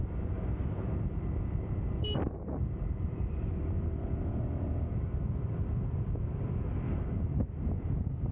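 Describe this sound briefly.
Motorcycle riding at road speed, heard from the rider's seat: a steady low rumble of engine and wind.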